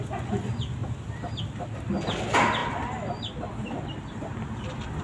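Bird calls: a run of short, high, falling chirps, with one louder call about two seconds in.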